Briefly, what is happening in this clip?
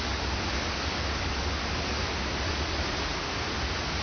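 Strong wind blowing across the microphone: a steady low rumble with a rushing hiss over it, without a break.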